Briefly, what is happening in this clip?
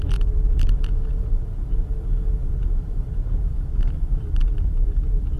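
Car driving on snowy, rutted streets, heard from inside the cabin: a steady low rumble of engine and road noise, with the engine note drifting slowly up and down as speed changes. Scattered sharp knocks and rattles, as from bumps in the rutted snow, are also heard.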